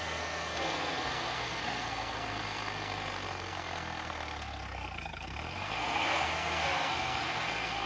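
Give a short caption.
Farmtrac tractor's diesel engine running under load while pulling a tine cultivator through the soil.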